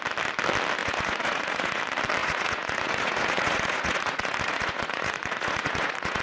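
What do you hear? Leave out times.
Many firecrackers going off at once in a dense, unbroken crackle of countless small pops, steady and loud with no pause, mixed with the bangs of fireworks.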